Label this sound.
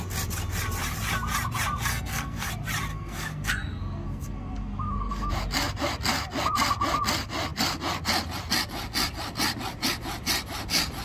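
hand saw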